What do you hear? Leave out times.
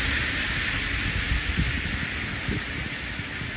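Wind buffeting the microphone, a fluctuating low rumble, over a steady hiss of street traffic.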